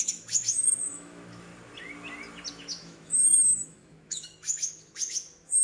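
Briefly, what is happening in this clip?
Caged orange-headed thrush singing continuously.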